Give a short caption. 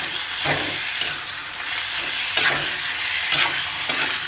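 A spoon stirring fresh fenugreek leaves into potatoes frying in spices in a pan.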